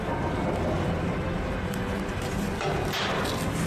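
Steady low background hum, with a sharp click and a brief scrape about three seconds in as a tapered steel bar is brought against the steel beam.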